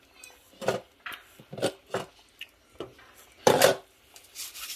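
Kitchen clatter: a handful of sharp knocks and thuds from cookware and utensils being handled, spread out irregularly, the loudest about three and a half seconds in, followed by a faint hiss near the end.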